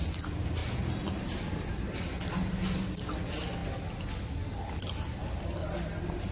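A person chewing soft, creamy durian flesh, with wet smacking and squishing mouth clicks, over a steady low hum.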